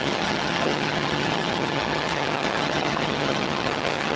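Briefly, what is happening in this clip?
Ford Bronco Badlands driving slowly over a rough dirt trail.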